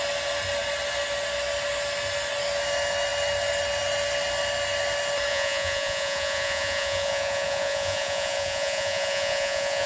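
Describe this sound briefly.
Stay Young 5-in-1 hot-air styler blowing through its curling barrel: a steady high motor whine over rushing air.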